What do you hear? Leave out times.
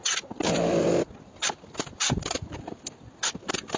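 Carpentry on a timber rafter frame: a long string of sharp knocks and clacks from tools and wood, coming in quick runs.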